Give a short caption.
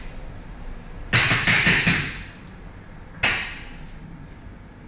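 Sharp metal knocks and clanks from espresso-making gear handled at an espresso machine, such as a portafilter being knocked out and locked in, and metal jugs being set down. The knocks are irregular.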